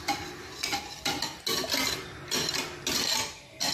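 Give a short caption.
Metal wire whisk beating liquid pancake batter in a bowl.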